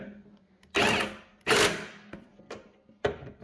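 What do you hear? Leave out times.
Impact wrench with a 1/2-inch socket driving bolts down onto lock washers to fasten the leaf vacuum's steel discharge chute.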